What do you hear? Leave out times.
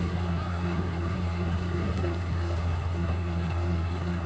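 Kubota DC105X combine harvester running steadily as it cuts rice: a constant deep diesel engine hum over the noise of its cutting and threshing gear.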